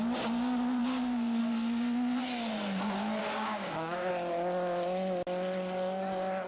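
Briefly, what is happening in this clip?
Rally car engines at high revs on a special stage: a loud, held engine note that steps up and down in pitch several times as cars come through.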